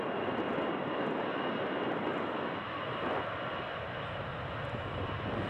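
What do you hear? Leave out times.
Rolls-Royce Trent 700 turbofans of an Airbus A330-243 airliner running loud on the ground.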